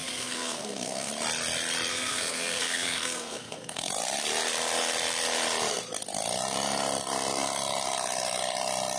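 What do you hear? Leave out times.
Experimental air-cooled aircraft engine running steadily at a constant speed.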